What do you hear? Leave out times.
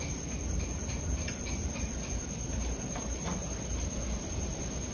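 Crickets trilling steadily at a high pitch.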